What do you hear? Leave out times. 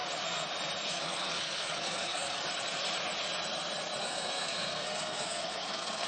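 Eurocopter AS365 N2 Dauphin helicopter starting up: the Turbomeca Arriel turboshaft spools up with a turbine whine that climbs steadily in pitch and grows a little louder as the main rotor comes up to speed.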